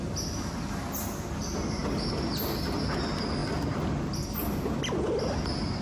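Short, high-pitched animal chirps repeating irregularly over a steady low background noise, with a thin whistle-like tone near the end.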